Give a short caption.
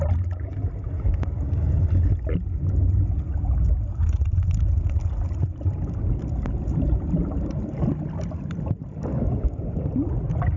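Muffled underwater rumble of water moving against a camera's waterproof housing, with frequent short knocks and bumps as the camera is handled.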